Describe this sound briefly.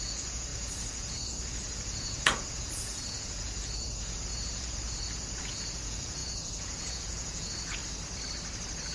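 Steady high hiss and whine of a trail camera's own recording noise.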